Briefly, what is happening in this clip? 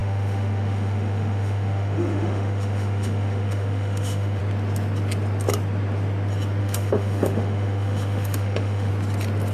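Steady low electrical hum, with scattered soft rustles and small clicks from sheer patterned fabric being pinched and folded by hand.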